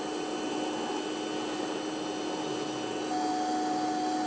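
TIG welding arc running steadily on chrome-moly steel tube during a root pass: an even hiss with a constant hum tone, which shifts slightly higher about three seconds in.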